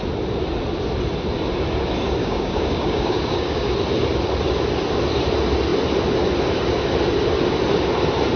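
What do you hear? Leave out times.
A Moscow Metro train running along the station platform.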